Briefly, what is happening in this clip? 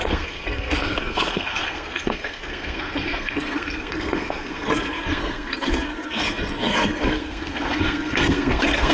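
Mountain bike rolling fast down a dirt forest trail: tyre noise over soil and leaves, with frequent rattles and knocks as the bike bounces over bumps.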